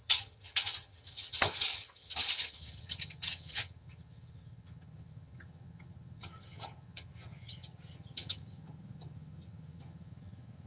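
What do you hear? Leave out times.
Sharp clicks and knocks from handling large plastic drums.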